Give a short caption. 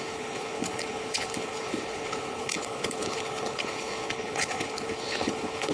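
Utility knife cutting through a stiff fiberboard insulating sheet: scattered short scratches and clicks.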